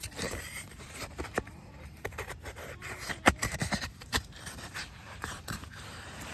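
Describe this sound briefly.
A knife blade scraping and prying soft white coconut meat out of a husked coconut, with fibrous husk crackling; irregular sharp clicks and scrapes.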